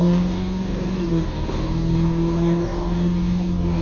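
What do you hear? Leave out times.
Inside the cab of a Ford F-250 with the 6.7 Powerstroke turbo-diesel V8, driving on the road.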